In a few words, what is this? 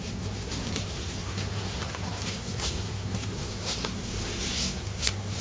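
paper pages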